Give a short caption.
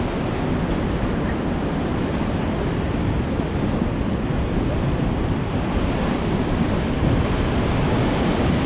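Sea surf breaking against concrete tetrapods and washing over a pebble shore.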